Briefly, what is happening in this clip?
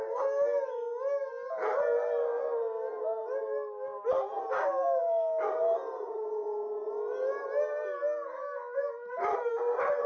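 Three Alaskan Malamutes howling together in an overlapping chorus, their howls gliding up and down in pitch.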